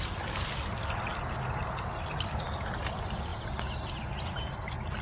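Water from a small fountain jet trickling and splashing back into a shallow concrete basin, steady throughout.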